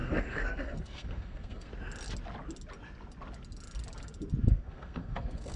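Spinning reel clicking and whirring as it is worked against a hooked fish on a heavily loaded rod. A few dull knocks near the end.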